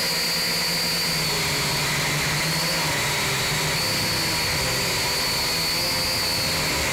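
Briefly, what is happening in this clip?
Syma X5C quadcopter's small brushed motors and propellers whining, loud and close through the drone's own onboard camera. The pitch wavers up and down as the motor speed changes.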